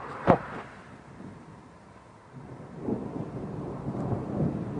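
A single sharp click about half a second in, then thunder rumbling, a low uneven rumble that builds from about three seconds in.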